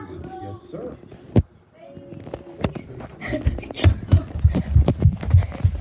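A single sharp click about a second in, then, from about halfway through, a quick irregular run of low thuds, about four a second: footsteps on a floor close to a handheld phone's microphone as it is carried.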